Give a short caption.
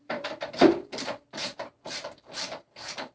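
Hand ratchet wrench working a muffler mounting bolt loose on a Suzuki Hayabusa.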